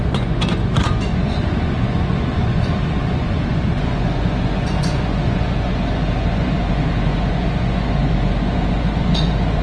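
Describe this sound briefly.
Scattered sharp clinks and taps of a knife blade and lid against a ceramic terrine dish as a baked pâté is loosened from its sides, over a steady kitchen hum.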